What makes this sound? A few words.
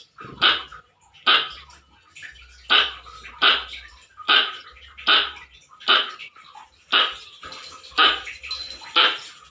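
squirrel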